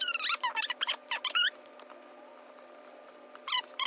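High-pitched, squeaky, chipmunk-like voices in quick chattering runs, the sound of speech played back sped up, with a short pause in the middle.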